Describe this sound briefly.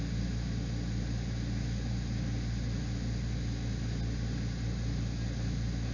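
Steady low droning hum under an even hiss: unchanging room noise with no other event.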